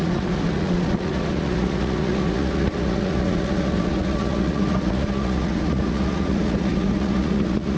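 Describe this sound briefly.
300 hp Mercury outboard on a bass boat running hard at high throttle, a steady high drone with wind rushing over the microphone.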